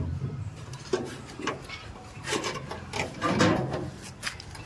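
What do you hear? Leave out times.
Handling noise from stiff insulated cables being pushed through a cable gland into a plastic meter box: a run of irregular clicks, knocks and rubbing.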